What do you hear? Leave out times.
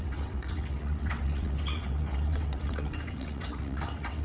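Water poured from a plastic bottle dribbling and dripping into a steel plate, in irregular small splashes and plinks over a steady low hum.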